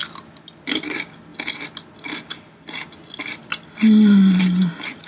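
A person bites into a homemade refrigerator pickle and chews it with repeated crunches. About three and a half seconds in there is a hummed "mmm" of enjoyment, falling slightly in pitch, which is the loudest sound.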